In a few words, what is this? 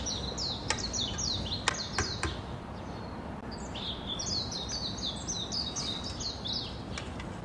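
bird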